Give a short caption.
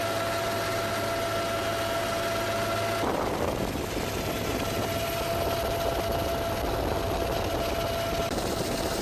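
Helicopter engine and rotor noise heard from inside the cabin: a steady whine over a steady drone. The low part of the drone shifts abruptly a few times.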